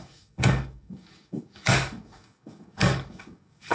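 Chef's knife knocking on a wooden cutting board while crushing halved garlic cloves: a series of sharp knocks about a second apart, with a few lighter taps in between.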